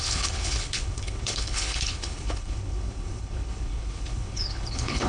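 An African elephant feeding in bush, breaking and stripping branches: sharp woody cracks and snaps, several in the first two seconds and a louder cluster near the end, over a steady low hum. A bird gives a short falling chirp just before the last cracks.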